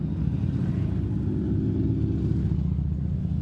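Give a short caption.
A column of Harley-Davidson V-twin motorcycles rumbling past one after another at low speed.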